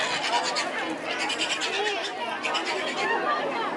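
A crowd of spectators talking and calling out over one another, a steady mixed chatter of many voices.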